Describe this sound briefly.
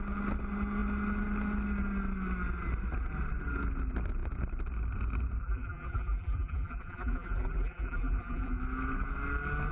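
Single-cylinder two-stroke IAME Cadet kart engine heard from the onboard camera at full throttle round a lap. Its pitch climbs and holds along the straights and drops away into the corners, several times over, with a steady low rumble underneath.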